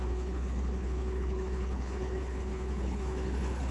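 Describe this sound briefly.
Tata Hitachi EX200 crawler excavator's diesel engine running steadily under load while the machine digs, a continuous low rumble.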